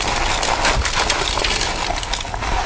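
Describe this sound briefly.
Industrial salt poured from a sack into a lightning-arrestor earth pit, the grains pattering steadily onto a bed of charcoal as a continuous hiss of many small ticks.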